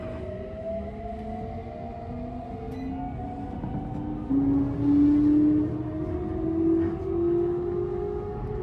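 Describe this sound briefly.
Hitachi GTO-VVVF inverter and traction motors of a Toei Mita Line 6300-series early-build train whining as it accelerates, heard from inside the car.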